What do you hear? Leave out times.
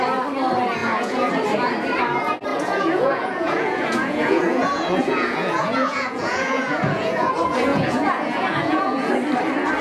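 Many voices of young children and adults talking over one another in a crowded room, with no single speaker standing out.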